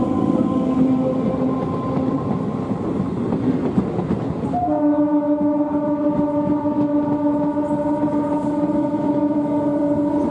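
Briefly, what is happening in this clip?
Electric multiple-unit (EMU) local train passing close by at speed. A train horn sounds in two long blasts.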